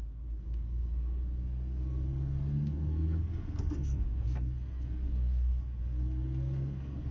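Honda S2000 heard from inside the cabin while driving: a steady low rumble of the four-cylinder engine and the road, with none of the rear clunk ('gakon') from the differential, which is not appearing on this test drive.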